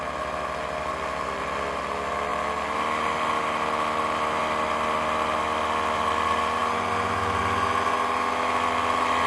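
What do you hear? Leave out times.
Paramotor engine running steadily in flight, its pitch easing down and up again a few times.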